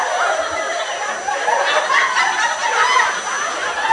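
Sitcom studio-audience laugh track: many people laughing together, sustained at a steady level after a punchline.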